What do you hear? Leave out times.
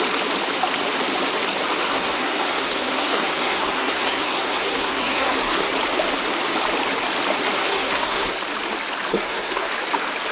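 Shallow rocky stream flowing, faint and steady.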